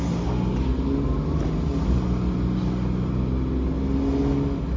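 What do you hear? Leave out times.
Suzuki Every kei van's small three-cylinder engine and road noise, heard from inside the cabin while driving.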